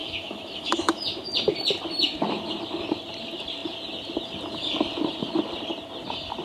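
A large flock of week-old chicks peeping steadily, a dense chorus of high cheeps with some louder single calls in the first half. A few light clicks sound about half a second in.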